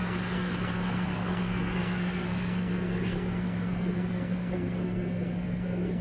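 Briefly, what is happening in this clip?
An engine running steadily.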